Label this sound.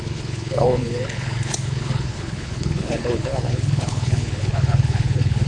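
engine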